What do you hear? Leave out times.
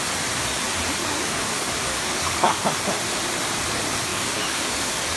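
Steady rushing of running water.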